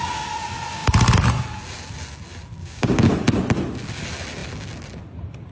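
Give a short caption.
Fireworks.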